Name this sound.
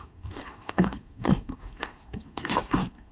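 slime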